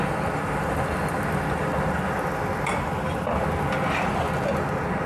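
Oil sizzling steadily under a stuffed paratha frying on a hot nonstick tawa, its top freshly brushed with oil. A few light clicks of a utensil against the pan, the loudest near the end.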